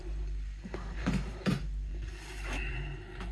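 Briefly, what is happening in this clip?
Handling noise from a cardboard LP sleeve being lifted off a wooden easel and laid on a table.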